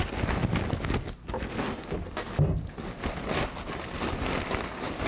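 Thin plastic packing bag crinkling and rustling as a boxed speaker is pulled out of it, with one dull knock about halfway through.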